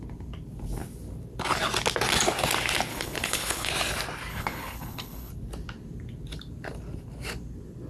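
Paper liner inside a box of Argo laundry starch crinkling loudly as it is pulled open, starting about one and a half seconds in and lasting a few seconds. Then scattered soft clicks and crunches as the starch is spooned and eaten.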